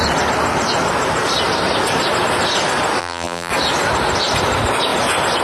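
Outdoor ambience: a steady hiss with short, high chirps or clicks scattered through it.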